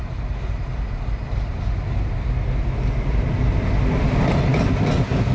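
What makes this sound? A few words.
diesel locomotive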